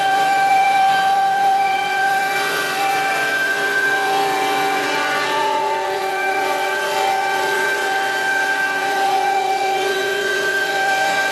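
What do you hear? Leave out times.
MX6232 double-side automatic copy shaper running and cutting: a loud, steady high-pitched whine from its spindle cutters shaping a stack of curved wooden blanks, over a hiss, with small shifts in pitch.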